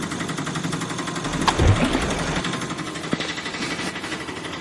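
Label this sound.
tractor engine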